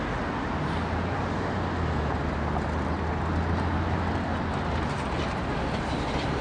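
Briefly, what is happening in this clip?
Steady road traffic: cars passing with a constant wash of tyre and engine noise.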